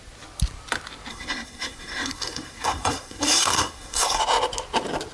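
Handling noises as a small camera is taken out and moved about on a desk: rustling, scrapes and small clicks. There is a dull knock about half a second in, and the loudest scrape comes a little past halfway.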